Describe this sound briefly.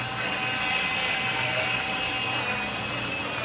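Small model engine of a radio-controlled inflatable boat running flat out, a steady high-pitched buzzing whine.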